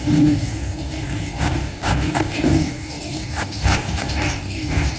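An eggplant being peeled against a boti's fixed upright blade: a series of short, sharp scraping cuts through the skin, a few seconds apart, over a faint steady hum.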